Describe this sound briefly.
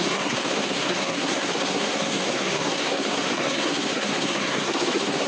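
Engine-driven sawmill saw with a 60 cm zigzag-toothed blade running steadily, a continuous mechanical drone with a hiss, as a timber beam is fed along the saw bench.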